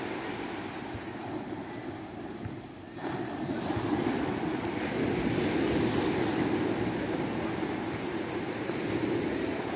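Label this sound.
ocean waves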